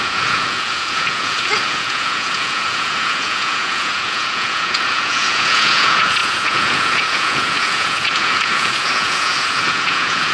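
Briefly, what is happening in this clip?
Steady rushing noise of a bicycle ride.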